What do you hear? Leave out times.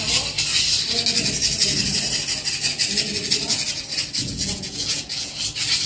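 A thin wooden stick scraping and rubbing across a concrete floor in quick, irregular strokes.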